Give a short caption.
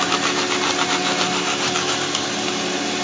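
Serrated knife sawing back and forth through a raw onion, slicing off rings.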